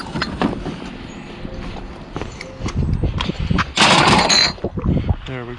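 Hands rummaging through a plastic curbside recycling bin of plastic bottles and containers: light rustling and clatter, with one loud clattering burst about four seconds in.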